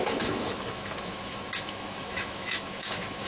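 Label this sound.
nuts and washers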